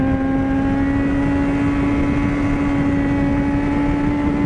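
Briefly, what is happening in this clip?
Yamaha FZ6N inline-four engine heard from the rider's seat while riding, over steady wind rush.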